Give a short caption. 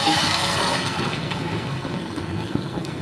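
Boiled water poured in a stream from a steel pot into a non-stick kadhai of sautéed vegetables, splashing into the pan.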